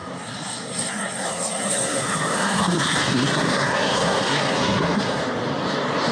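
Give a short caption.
Radio-controlled model jet's small turbine engine making a fast low pass.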